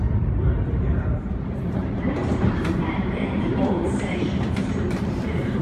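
Suburban electric train running underground, a steady low rumble strongest in the first second and a half, with voices over it from about two seconds in.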